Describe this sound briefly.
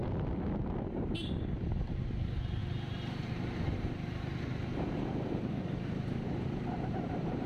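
Steady engine and road drone of a vehicle in motion through street traffic, with wind rushing over the microphone.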